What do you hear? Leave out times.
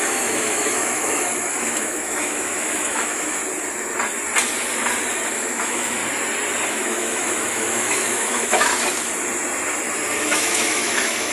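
Diesel engine of an articulated log skidder running steadily as the machine drives, with a few sharp knocks and clanks from the frame.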